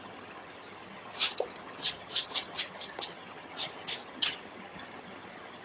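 Rubber hand air-blower bulb squeezed in quick succession, about ten short hissing puffs of air over three seconds, blowing out dust packed between a laptop's cooling fan and heat sink.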